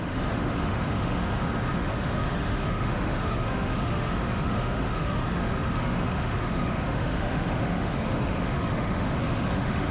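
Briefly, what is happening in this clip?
Steady, loud din of a ship's engine-room machinery running, with a constant high whine through it.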